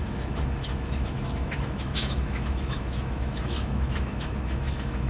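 Close-up eating sounds: soup slurped from a spoon, then chewing, with small wet mouth clicks scattered through it; the sharpest come about one and a half seconds in and near the end.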